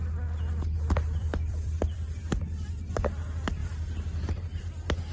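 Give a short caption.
A honeybee buzzing while tangled in long hair right at the microphone, a sound the beekeeper calls terrible. Sharp clicks are scattered through it.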